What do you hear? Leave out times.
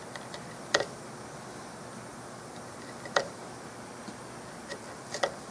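Hand-held chisel paring end grain in the corner of a wooden rifle-stock inlet.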